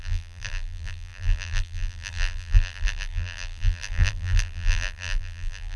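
Body-worn action camera jostled as the wearer runs across grass: footfalls, rattling gear and rumble from handling and wind on the microphone, with heavy thumps about two and a half and four seconds in.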